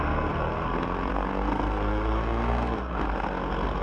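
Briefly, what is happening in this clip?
Small off-road vehicle engine driving along a dirt trail, its pitch climbing as it speeds up and dropping sharply several times before climbing again, over a heavy low rumble.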